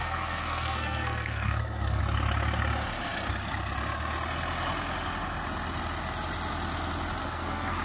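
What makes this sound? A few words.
tractor engine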